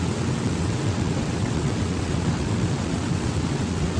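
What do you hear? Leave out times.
Water rushing through a dam's spillway gates, a steady, even noise that does not change.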